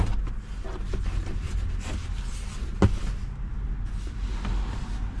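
Low steady vehicle rumble with two sharp knocks, the first right at the start and the second about three seconds in.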